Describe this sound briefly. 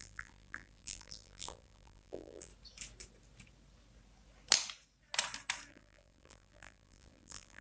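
Scattered small plastic clicks and taps as a push-button switch and its wires are handled and fastened to relay terminals with a screwdriver.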